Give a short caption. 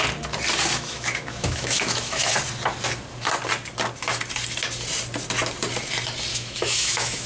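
Paper being folded and creased by hand on a cutting mat: rustling and crinkling, with many scattered light taps and clicks as the pieces are handled and pressed down.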